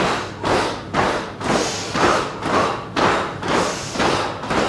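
A group marching in place, feet thumping on the floor in a steady rhythm of about two to three steps a second, with short, forced breaths in time with the steps.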